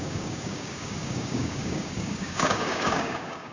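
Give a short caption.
Thunder rolling over heavy rain.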